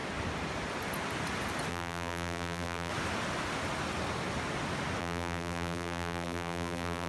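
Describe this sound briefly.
Steady rush of ocean surf breaking along the shore, mixed with wind buffeting the microphone.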